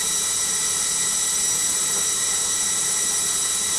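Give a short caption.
Logik front-loading washing machine on its final high-speed spin: a steady, noisy high-pitched whine over a rushing hum from the spinning drum and motor.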